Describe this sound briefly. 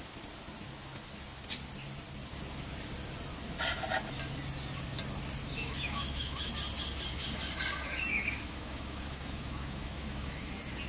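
Insects chirping in a steady, high, rapidly pulsing trill, with scattered soft taps and clicks of hands and a spoon handling food.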